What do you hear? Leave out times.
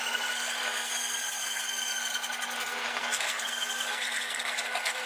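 A bi-metal hole saw in a drill spindle cutting through a thick steel disc: a steady machine hum with ringing, squealing tones from the cut.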